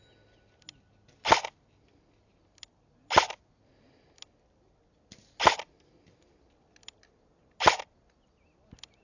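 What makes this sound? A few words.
airsoft gun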